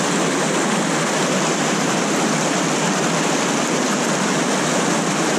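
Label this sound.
stream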